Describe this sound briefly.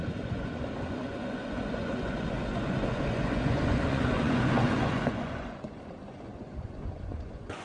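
Land Rover Defender 110 driving on a rough gravel mountain track.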